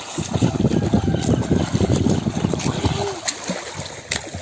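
Water splashing and churning, loudest over the first three seconds and easing off near the end, with a brief voice about three seconds in.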